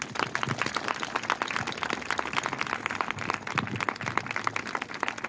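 Audience applauding: many hands clapping in a dense, irregular patter that begins right after the speech ends and fades near the end.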